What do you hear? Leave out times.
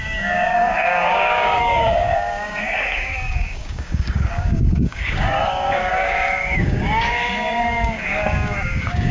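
A flock of sheep bleating, many overlapping calls from several animals.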